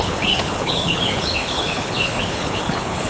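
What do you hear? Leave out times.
Small birds chirping and singing in short rapid notes over a steady background hiss.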